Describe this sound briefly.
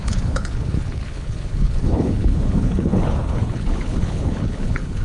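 Wind buffeting a moving camera's microphone over the low rumble of mountain bike tyres rolling on a dirt road, with a few scattered clicks.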